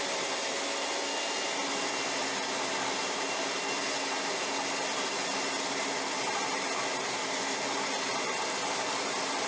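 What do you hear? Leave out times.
Electric stand mixer running steadily, a continuous motor whir as it beats the cream mixture in its steel bowl.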